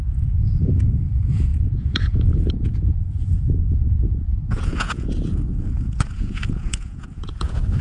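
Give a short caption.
Wind buffeting the microphone on an open mountain slope.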